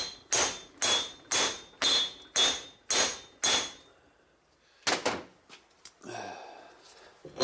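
Hand hammer striking steel, about eight evenly spaced blows two a second with a metallic ring, driving a new lug stud into a wheel hub. After a short pause come a few more knocks around five seconds in.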